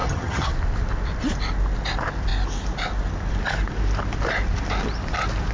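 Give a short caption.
Dogs moving about on a gravel path.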